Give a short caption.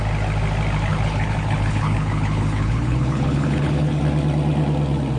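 Dodge Charger's 392 Hemi V8 running at low speed as the car is manoeuvred, a steady deep exhaust note.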